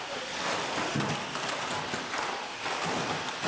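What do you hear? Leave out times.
1/12th-scale RC banger stock cars racing: a continuous hiss and rush of cars and tyres, broken by frequent knocks and clatter as they bump into each other and the barriers.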